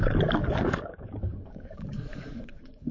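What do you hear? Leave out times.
Scuba diver breathing through a regulator underwater.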